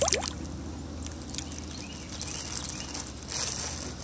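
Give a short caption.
Fish breaking the water's surface to take floating food: short splashes and slurps at irregular gaps, about eight of them, over a low steady outdoor background.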